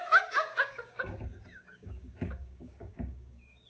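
A man and a woman laughing uncontrollably: a loud high burst of laughter at the start breaking into quick repeated pulses, then quieter breathy, gasping laughter, with a thin squeal sliding down in pitch near the end.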